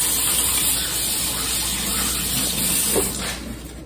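Kitchen faucet running, with water splashing over hands being rinsed in the sink; the water is shut off about three and a half seconds in.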